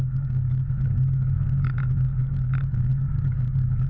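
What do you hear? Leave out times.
Jet ski engine running steadily while cruising slowly, a loud, close, even drone with no revving.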